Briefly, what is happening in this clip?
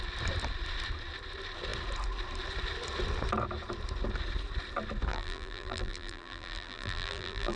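Small outrigger fishing boat's engine running with a steady hum, under wind rumble on the microphone, with occasional sharp knocks and splashes from the hand-line fight at the gunwale.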